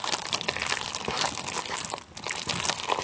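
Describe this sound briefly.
A spoon scrapes and taps as wasabi-mayo sauce is scooped into a paper cup of Jjapaghetti black-bean noodles.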